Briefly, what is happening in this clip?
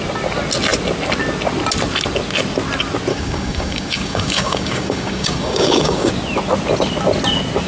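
A person eating noodle soup: chewing and slurping, with a metal spoon and chopsticks clicking against a glass bowl.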